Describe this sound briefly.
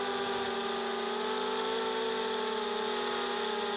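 XHover 230 mini quadcopter's motors and propellers whining as it flies, heard loud and close through its onboard camera.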